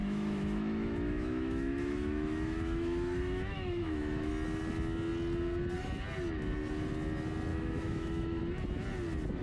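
Kawasaki Versys motorcycle's parallel-twin engine pulling away and accelerating through the gears: the revs climb steadily, then drop at an upshift about three, six and nine seconds in. A rush of wind and road noise runs underneath.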